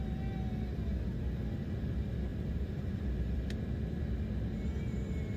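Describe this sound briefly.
Steady airliner cabin noise: a loud, even rumble of engines and airflow heard from inside the cabin.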